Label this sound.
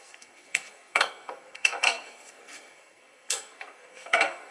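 collet wrench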